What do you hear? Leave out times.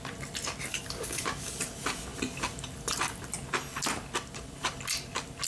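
Close-up eating sounds: a person chewing and smacking on food.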